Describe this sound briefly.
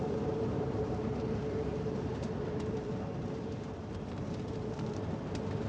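Heavy construction machinery at work.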